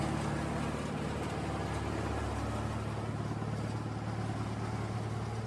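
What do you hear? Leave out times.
Wood chipping and hammer mill machinery running with a steady, heavy mechanical hum.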